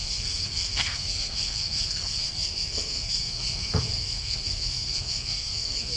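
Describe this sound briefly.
Steady, high-pitched chorus of summer insects chirring, with a few faint clicks here and there.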